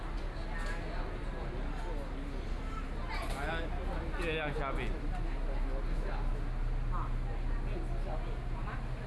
Sec., Jiaoxi Rd., Jiaoxi Township - Walking on the road
Walking on the road, Various shops voices, Traffic Sound
Sony PCM D50+ Soundman OKM II